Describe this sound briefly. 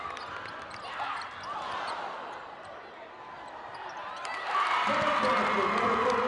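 Basketball game sound in a large hall: a ball bouncing on the hardwood court with short knocks throughout, under a wash of indistinct crowd and player voices. The loudness jumps up and down abruptly several times.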